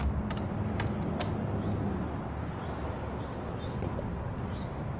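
Handling noise from a handheld camera being carried, a few light clicks in the first second and a half and another about four seconds in, over a steady outdoor background hiss.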